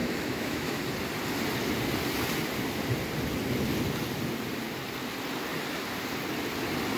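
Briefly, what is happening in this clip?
Mediterranean surf: small waves washing ashore and breaking around rocks, a steady rushing hiss that slowly swells and eases.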